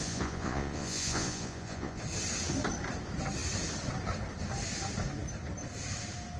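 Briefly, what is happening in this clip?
Coaches of a steam-hauled passenger train rolling past at low speed, wheels rumbling and clicking over the rail joints, fading as the train draws away.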